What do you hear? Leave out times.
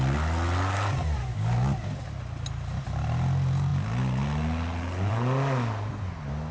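Tube-frame off-road buggy's engine revving up and falling back again and again as it crawls over rocks and brush.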